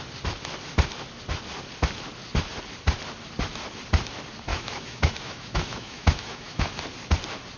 Sound effects > Human sounds and actions
footsteps, carpet, fast walk
walking, footsteps, carpet, foley